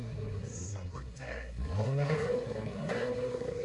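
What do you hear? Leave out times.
A 2006 Chevrolet Corvette's 6.0 L LS2 V8 through a true dual exhaust with an H-pipe and Flowmaster Super 10 mufflers, heard at the quad tips.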